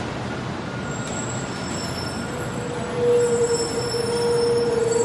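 700 series Shinkansen train rolling slowly past the platform with a steady rumble. A steady squealing tone from the wheels sets in about two and a half seconds in and grows louder, with faint high-pitched whistling tones above it.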